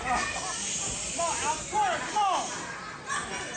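Several people shouting short calls, with a couple of loud yells about two seconds in, over the general noise of a crowded room.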